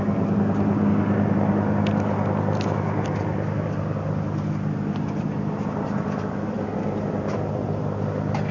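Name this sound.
helicopter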